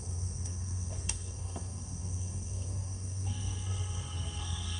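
Insects chirping steadily in a pond-side summer chorus over a low steady rumble, with a couple of sharp faint clicks about a second in. Near the end, a faint steady hum of several pitches joins.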